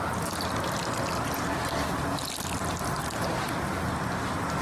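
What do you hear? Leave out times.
Water poured from a plastic container trickling and dripping onto the soil of freshly planted flowers, their first watering after planting. A few brief knocks come through now and then.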